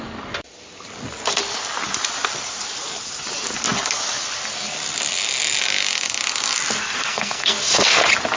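Plastic drink bottle being crushed under a car tyre on asphalt: scattered crackles of the plastic giving way, a hiss around the middle as the drink squirts out, and a louder burst of crackling and crunching about seven and a half seconds in as the bottle flattens.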